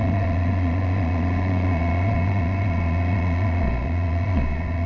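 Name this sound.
boat engine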